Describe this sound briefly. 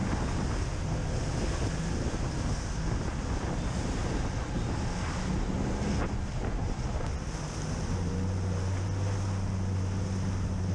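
Personal watercraft (jet ski) engine running under way.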